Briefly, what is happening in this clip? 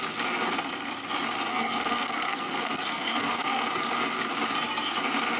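Super 8 film projector running: a steady mechanical whirr with a high whine, and a few light clicks.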